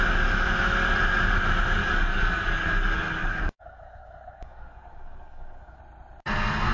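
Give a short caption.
A 2007 Polaris IQ 600 HO snowmobile's two-stroke twin engine running at trail speed, heard with wind rush.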